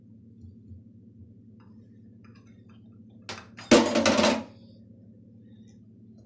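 Utensils clattering against a ceramic plate of pizza sauce: a short knock about three seconds in, then a loud clatter lasting under a second. A faint steady low hum runs underneath.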